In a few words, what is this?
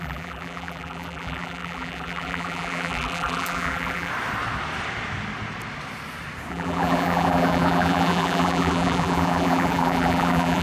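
road traffic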